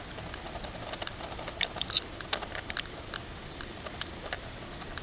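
Underwater sound picked up by a submerged camera while trolling: a steady hiss of water with scattered sharp clicks and ticks, a few louder ones about two seconds in.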